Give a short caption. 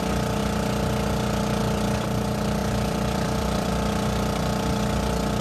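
Outrigger boat's engine running steadily under way, with water and spray rushing along the hull.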